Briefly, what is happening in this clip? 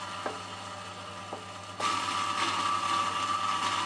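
Electric grinding machine running, grinding sliced onions into paste.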